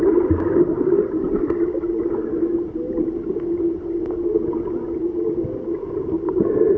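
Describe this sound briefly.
Muffled underwater sound picked up by a submerged camera: a steady low hum with scattered clicks.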